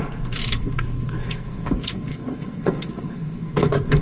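Scattered metallic clicks and knocks of hand tools and bolts as the idler pulley bracket is unbolted from a Mercruiser 5.7 marine engine, with a brief scrape about half a second in.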